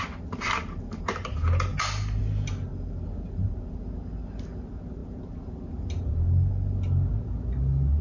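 A plastic bottle of cooking oil is uncapped with a run of sharp crackling clicks. Oil is then poured from it into a frying pan, a low, uneven sound through most of the rest.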